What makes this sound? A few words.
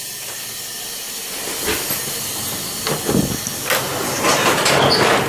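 train brakes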